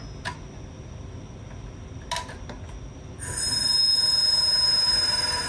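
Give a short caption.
High-pitched electrical whine of several steady tones from an IBM XT 10 MB hard drive's spindle motor, powered but stalled and drawing about 4 amps.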